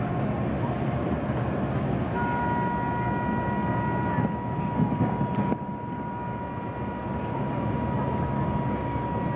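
Horns of many fishing boats sounding together, with low horn notes throughout. About two and a half seconds in, a long, steady higher horn joins them and holds on.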